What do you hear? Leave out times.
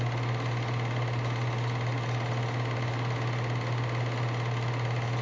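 8mm film projector running: a steady mechanical whirr over a strong, constant low hum.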